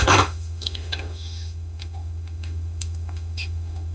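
Small clicks and taps of a diecast tanker truck model being handled and prodded at a stuck, glued-shut rear compartment, with a sharp knock just after the start. A steady low hum runs underneath.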